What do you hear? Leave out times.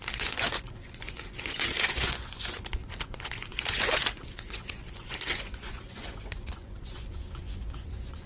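Trading-card pack wrappers crinkling and tearing as packs are ripped open by hand, with cards being handled, in irregular bursts.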